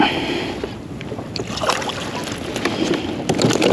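Water splashing as a fish is swung out of the sea against a plastic kayak. Near the end comes a quick run of knocks and rattles on the kayak deck as the fish is handled there.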